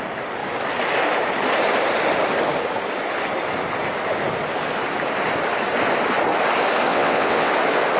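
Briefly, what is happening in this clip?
Ocean surf and rushing water, with wind buffeting the microphone.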